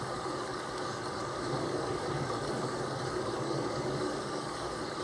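Steady rain, an even hiss with no thunder.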